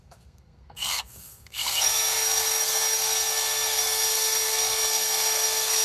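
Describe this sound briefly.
Milwaukee 2804 FUEL drill, in drilling mode, running a 12.7 mm Diablo step drill bit through 4 mm steel channel.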